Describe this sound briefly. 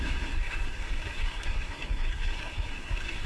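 Mountain bike rolling fast downhill over a rough, stony trail. Wind buffets the microphone with a heavy rumble, over a steady hiss of tyres on loose stones and the rattle and clatter of the bike.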